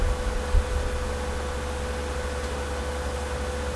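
Steady low rumble of a car driving, heard from inside the cabin, with a steady hum at one pitch over it. Two low thumps come in the first second.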